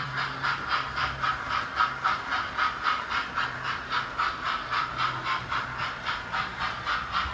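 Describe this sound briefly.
Model steam locomotive's chuffing sound.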